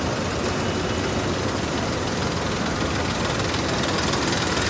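Farm tractor's diesel engine running steadily as it drives through floodwater.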